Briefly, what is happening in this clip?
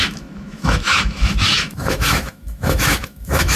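Knife slicing raw beef on a cutting board.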